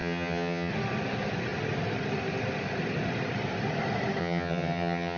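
Steady rushing noise with a low hum from a stovetop running on high heat under a wok of sizzling vegetables.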